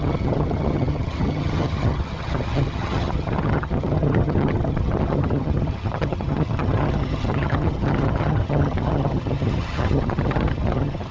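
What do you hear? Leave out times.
Riding on a BMW K1200R Sport motorcycle: wind rushing over the camera microphone, with the bike's inline-four engine running underneath as a low drone.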